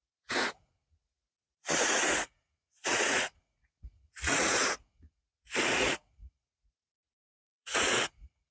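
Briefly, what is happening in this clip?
Hand sprayer misting insecticide onto trees in short hissing bursts, one squeeze at a time.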